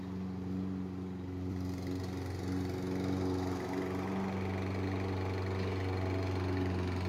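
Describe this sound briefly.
Craftsman walk-behind push mower's small single-cylinder engine running steadily under load while cutting grass.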